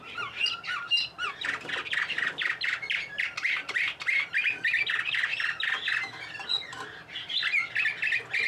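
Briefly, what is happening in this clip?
Canary singing.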